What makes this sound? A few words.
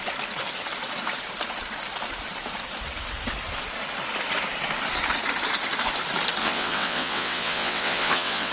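stream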